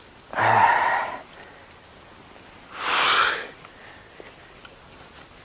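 A person breathing out hard twice, about half a second in and again about two and a half seconds in, from the exertion of handling heavy branches.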